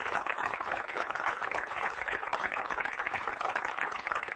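Audience applause: many people clapping together at a steady level.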